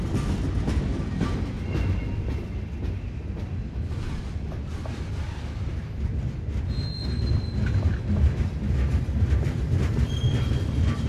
S Alabama St, Indianapolis, IN, USA - Eastbound CSX Freight Train in downtown Indianapolis
A CXS Freight Train Eastbound out of downtown Indianapolis. No horn because that section of track going through downtown is elevated. The trains have to slow to a crawl coming through downtown. Record on April 22, 2019 at 9:29 pm. Recorded with Sony ICD-SX712 using the recorder’s onboard mics.
22 April 2019